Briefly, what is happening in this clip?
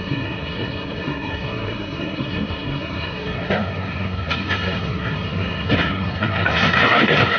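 Heavy dump truck's diesel engine running steadily as it drives over a rough dirt haul road, heard from inside the cab, with the body and cab rattling.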